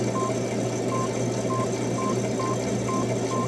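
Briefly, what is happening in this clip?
Samsung GT-C5212i keypad beeps.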